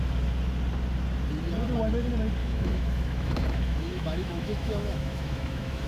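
Low, steady rumble of a car heard from inside the cabin while driving on a snowy road, growing uneven about four seconds in, with a single sharp click about three and a half seconds in.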